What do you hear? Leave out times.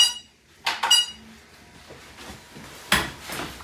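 Footsteps on a wooden floor and an office chair being handled and sat in: a series of separate knocks and thuds.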